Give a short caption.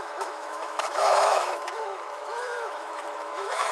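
Clicks and scrapes of a screwdriver and hose clamp as a coolant hose is clamped in an engine bay.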